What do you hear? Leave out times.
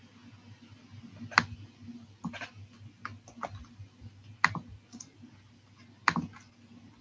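Computer mouse and keyboard clicks: a dozen or so sharp, irregularly spaced clicks.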